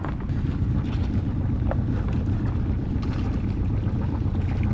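A boat engine running at idle, a steady low hum, with wind buffeting the microphone. A few light knocks come near the start and about two seconds in.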